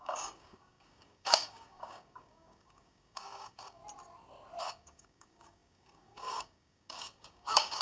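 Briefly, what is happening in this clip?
Scattered clicks, knocks and rustling of hand tools being handled, as a drill bit is pulled from its plastic holders and tools are taken from a tool bag.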